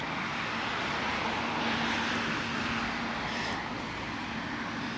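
Steady background road traffic noise, with a faint low hum about two to five seconds in.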